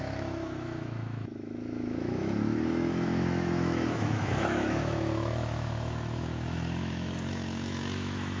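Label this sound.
ATV engine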